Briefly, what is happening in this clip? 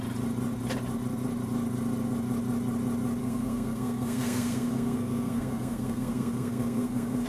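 The 1991 Mazda RX-7 GTO race car's four-rotor rotary engine, heard from inside the cockpit.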